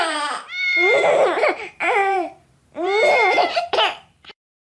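A baby crying: a series of high wailing cries, each about a second long with the pitch falling, ending a little after three and a half seconds in.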